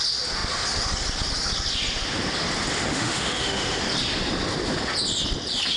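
Go-karts running on an indoor track, with tyres squealing, loudest near the end.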